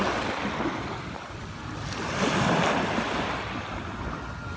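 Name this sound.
waves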